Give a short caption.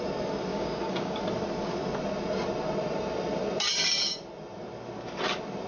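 Hammer blows on a steel drift being driven through a hole in red-hot bar stock clamped in a bench vise.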